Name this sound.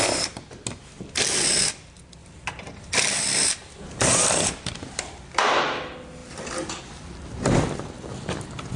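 power driver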